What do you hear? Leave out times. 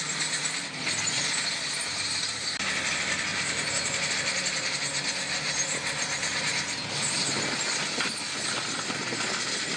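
Heavy diesel equipment working: a large diesel engine running steadily under a dense, harsh high hiss.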